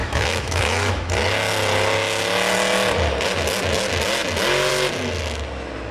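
Monster truck engine being revved up and down several times, loud.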